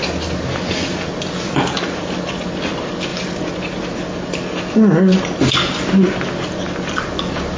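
Close-miked chewing of a fried egg roll, with a sharp crisp click about one and a half seconds in and again about five and a half seconds in. A short hum breaks in around four and a half seconds in, and again briefly just after.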